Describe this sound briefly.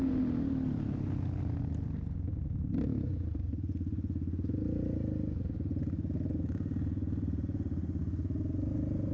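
Yamaha Raptor 700R ATV's single-cylinder four-stroke engine running hard under a rider, its pitch climbing and dropping again and again with the throttle.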